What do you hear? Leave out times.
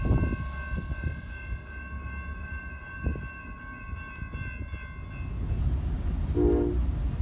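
Commuter train pulling into the station with its bell ringing steadily.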